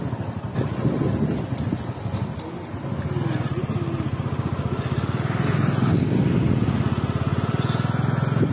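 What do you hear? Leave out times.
A motorcycle on the move.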